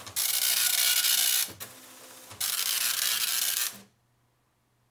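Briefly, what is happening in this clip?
Citizen 120D+ dot matrix printer printing line after line.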